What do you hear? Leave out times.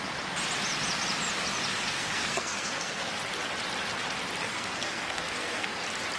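Forest stream flowing over rocks and a small waterfall: a steady rush of water that shifts slightly in level a few times.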